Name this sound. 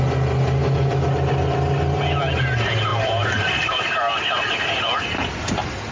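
outboard motor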